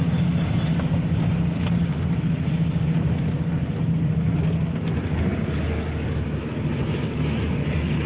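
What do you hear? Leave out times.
A vehicle engine runs steadily, a continuous low hum as of riding along a road.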